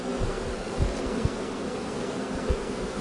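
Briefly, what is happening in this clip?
A swarm of honey bees buzzing in a steady, close hum as the mass of bees crawls over a sheet, with scattered low thumps against the microphone.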